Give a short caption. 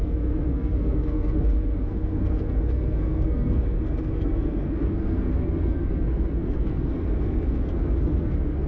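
Steady low rumble of tyre and engine noise inside a moving car's cabin, with a faint hum that drifts slightly in pitch.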